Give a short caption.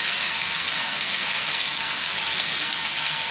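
Model freight train rolling along the layout track: a steady hiss of small wheels running on the rails, with a steady high hum.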